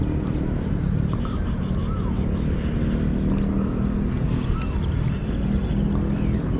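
A steady low motor drone, with a bird giving short rising-and-falling chirps every second or two.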